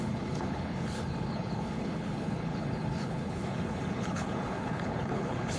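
Light clicks and knocks from plastic bumper trim being handled: one sharp click at the start, a faint one about half a second in, and two knocks near the end, the last the loudest, over a steady low background hum.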